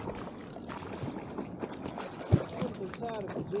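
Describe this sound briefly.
A hooked trout thrashing and splashing at the water's surface beside a packraft.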